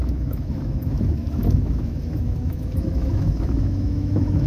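Car cabin noise while driving over a freshly graded, rutted dirt road: a steady low engine and road rumble with small knocks from the tyres and suspension on the rough earth.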